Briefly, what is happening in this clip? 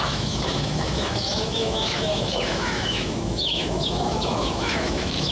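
Birds chirping faintly: scattered short, high chirps over a quiet background.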